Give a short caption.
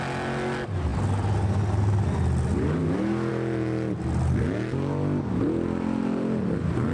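Monster truck engine revving hard under load as the truck climbs over a row of junk cars and tears through the dirt.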